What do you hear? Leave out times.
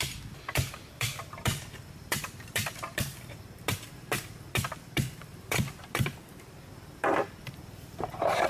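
Machete chopping and splitting bamboo.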